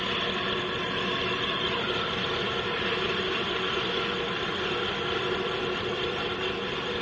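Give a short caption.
Marine diesel engines of a harbour tug and a container ship running: a steady drone made of several held tones, with no break.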